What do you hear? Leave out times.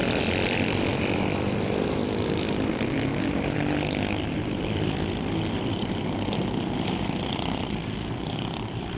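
Tuned Honda GX200 single-cylinder four-stroke kart engines running laps, their revs rising and falling as the karts accelerate out of and brake into corners.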